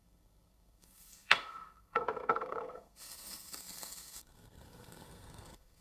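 A small nickel-plated toy locomotive wheel set down with a sharp clink about a second in, followed by a brief metallic clinking of the wheels. Then masking tape is pulled off its roll with about a second of tearing hiss, and pressed and rubbed down with quieter rustling.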